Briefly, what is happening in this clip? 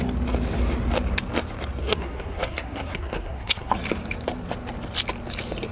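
Close-miked eating.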